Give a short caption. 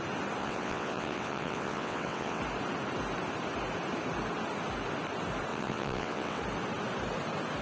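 Monsoon-swollen stream cascading over rocks: a steady, loud rush of white water.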